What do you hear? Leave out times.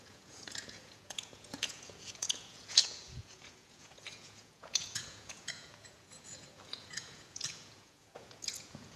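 Close-miked chewing of matar (pea-stuffed) paratha, with many short wet mouth clicks and crackles, and the rustle of flatbread being torn by hand.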